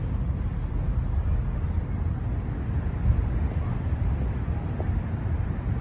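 Wind buffeting the microphone outdoors: a steady, uneven low rumble with faint street ambience behind it.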